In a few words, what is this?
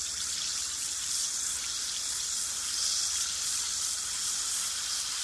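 hiss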